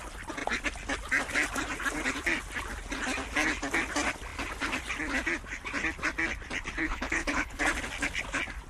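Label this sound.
duck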